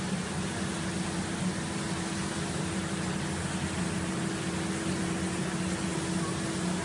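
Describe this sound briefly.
DP-WR-85 plastic film recycling machine, with its shredder and pelletizer, running: a loud, steady machine drone with a strong low hum.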